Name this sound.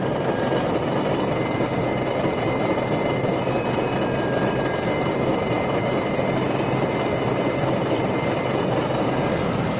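rumble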